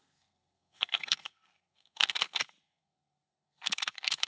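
Three short bursts of rapid clicking and clacking from a hand-held deer rattling call, worked to imitate whitetail bucks sparring.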